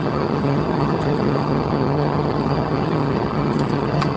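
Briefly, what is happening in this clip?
Steady tyre and wind noise inside the cabin of a Renault Zoe electric car cruising at highway speed, about 110 km/h, with no engine sound.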